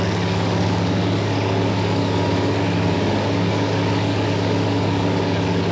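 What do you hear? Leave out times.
Oliver 1800 tractor's six-cylinder engine running loud and steady under load while pulling a four-bottom moldboard plow, heard close up from the operator's seat.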